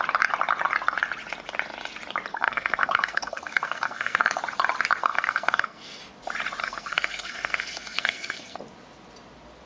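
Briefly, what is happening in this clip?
Blowing through a drinking straw into a bowl of tempera paint mixed with soap and water.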